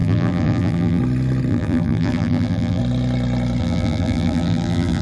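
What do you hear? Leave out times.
Porsche 911 GT3 RS flat-six engine starting.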